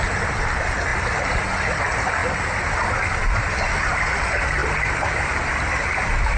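Shallow freestone river trickling faintly over cobbles. Under it runs a low rumble of wind on the microphone, which grows louder near the end.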